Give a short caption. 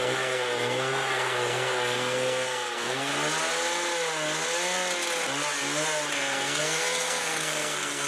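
Handheld angle grinder cutting steel, its motor pitch repeatedly sagging and recovering as the wheel bites.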